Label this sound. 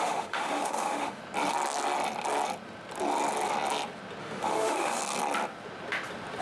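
coconut machine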